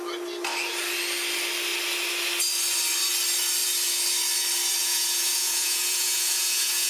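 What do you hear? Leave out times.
Portable table saw running and ripping a block of hardwood.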